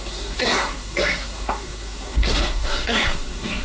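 A person coughing several times in short, noisy bursts, the loudest about two and a half seconds in.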